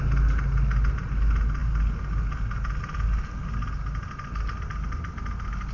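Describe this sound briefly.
Model railway train running.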